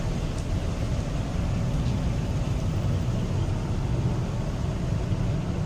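Steady rumble of road traffic, with no single vehicle standing out.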